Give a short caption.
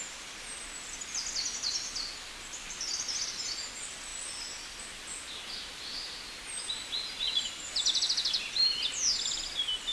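Birdsong: several small birds chirping and trilling in short high calls, one after another, over a faint steady hiss.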